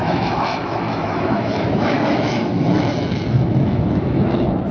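Fighter jet flying overhead: a loud, steady rush of jet engine noise, with brief faint crackles through the middle.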